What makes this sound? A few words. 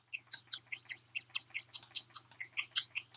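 computer mouse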